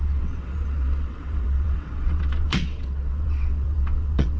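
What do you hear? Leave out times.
Small metal tools and lighter parts being handled on a workbench: scattered sharp clicks and taps, about six in all.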